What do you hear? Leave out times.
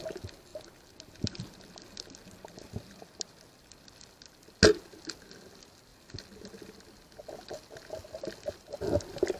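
Underwater water sounds picked up through a dive camera's housing: swishing and bubbling in irregular bursts.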